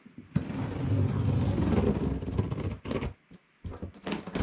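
Cardboard shipping box being cut open with a knife: a scraping, ripping sound along the tape and cardboard for about two seconds, then after a short pause a few quick scrapes and knocks.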